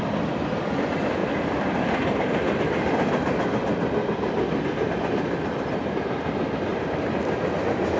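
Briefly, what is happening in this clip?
Diesel freight locomotive's multi-chime air horn sounding for a grade crossing.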